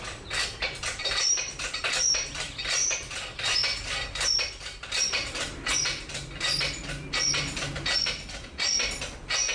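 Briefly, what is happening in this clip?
Shop engine hoist being worked by hand.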